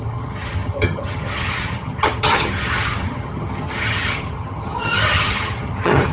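Hands mixing and kneading soft gulab jamun dough in a glass bowl: soft squishing swells about once a second, broken by a few sharp knocks, the loudest near the end.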